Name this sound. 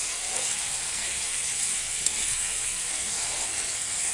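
frying food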